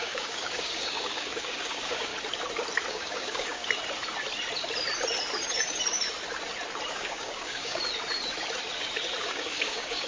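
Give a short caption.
Steady rain, with water trickling and dripping as a constant hiss sprinkled with small drip ticks.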